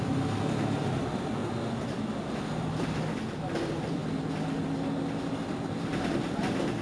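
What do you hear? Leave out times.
Mercedes-Benz Citaro C2 city bus standing with its engine idling, a steady low hum, with street noise and voices around it.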